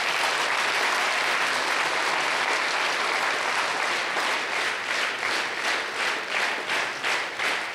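Audience applauding. About halfway through, the clapping falls into a steady rhythm in unison, a little under three claps a second.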